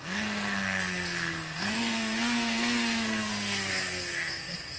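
Electric motor of a 24 V cordless battery grass trimmer spinning up with a rising whine, running, its pitch stepping up again about one and a half seconds in, then winding down near the end.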